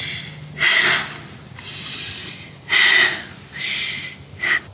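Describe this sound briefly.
A person crying.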